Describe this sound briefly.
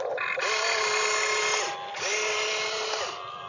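Radio-controlled excavator's electric motors and gears whining steadily as it digs and swings its boom.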